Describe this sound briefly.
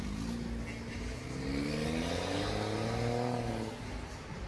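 BMW 3 Series sedan pulling away under acceleration: a low engine rumble.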